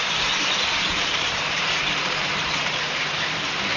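HO scale model trains running on KATO Unitrack: the steady rolling rush of small metal wheels on the rails, with a faint hum underneath. A freight train of car-carrier wagons passes close by.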